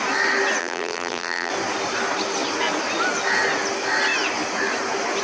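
Birds calling at the waterside: short calls repeated about once a second, with thin high chirps in between, over a faint steady hum.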